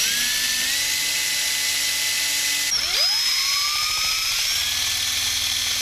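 Cordless drill driving self-tapping sheet-metal screws through a roof vent's flange into the van's metal roof. The motor whines up to speed and runs steadily, stops briefly about two and a half seconds in, then spins up again and keeps running.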